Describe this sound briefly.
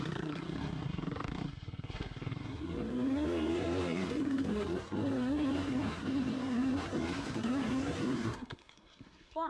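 Enduro dirt bike engine being ridden, its revs rising and falling with the throttle.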